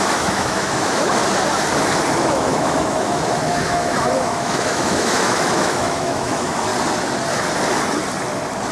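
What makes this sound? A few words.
river waves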